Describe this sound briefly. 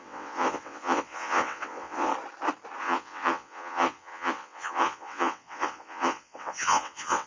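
Close-miked crunching and chewing of slushy shaved ice coated in matcha powder, taken in big bites: a steady run of crisp, wet crunches.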